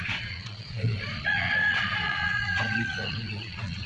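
A rooster crowing faintly: one long drawn-out call of about a second and a half, sinking slightly in pitch, over a low background rumble.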